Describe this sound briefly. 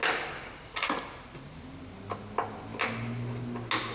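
Irregular clicks, taps and knocks of a flathead screwdriver prying the metal retaining clips off a bonnet gas strut's mounts, and of the strut being worked free.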